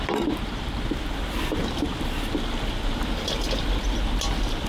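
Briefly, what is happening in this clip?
Fresh bell peppers being torn open by hand, with crisp cracks and snaps, and a knife cutting on a wooden board, over the steady flow of a forest stream.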